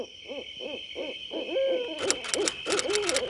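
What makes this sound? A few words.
owl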